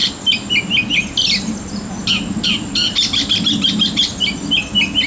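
Oriental magpie-robin singing: a quick, varied run of short whistled and chirping notes, phrase after phrase with brief pauses between.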